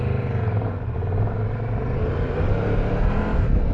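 Triumph Tiger 1200 Rally Pro's three-cylinder engine running steadily under way off-road, with a rush of wind and trail noise over it, growing slightly louder toward the end.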